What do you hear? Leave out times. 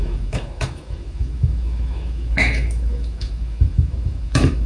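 About six sharp, light clicks and taps at irregular intervals.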